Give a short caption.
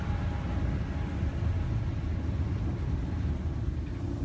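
Mount Washington Cog Railway train running on its rack track: a steady low rumble of the locomotive with rattling from the cog wheels and rack.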